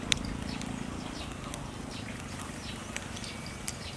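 Octopus and squid grilling on a wire rack over charcoal: a steady sizzle broken by a few sharp pops, the loudest about a third of a second in. Short chirps repeat several times a second behind it, like a small bird calling.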